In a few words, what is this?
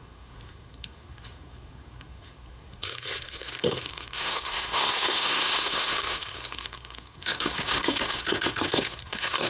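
plastic bag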